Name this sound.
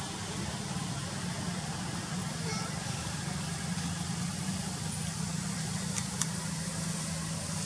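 vehicle engine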